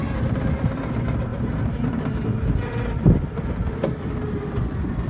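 Ride noise of a small open tricycle rolling along a paved street: steady rattling of its metal frame and road rumble, with one louder bump a little over three seconds in.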